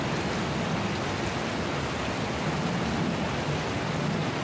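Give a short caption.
Steady rain hissing on a concrete rooftop, with low rumbles of thunder swelling and fading again and again.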